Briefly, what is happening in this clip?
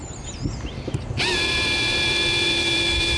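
Cordless drill drilling a pilot hole through a solar-panel Z-bracket into the RV roof. After a few light clicks.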